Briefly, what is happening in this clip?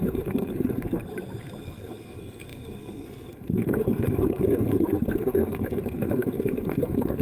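Muffled underwater bubbling and gurgling of scuba divers' exhaled regulator bubbles, heard through a camera housing.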